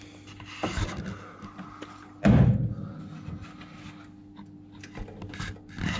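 Hands and tools working at the front of a car engine, around the alternator and belt pulleys: scattered rubbing and clicking of parts, with one loud knock about two seconds in.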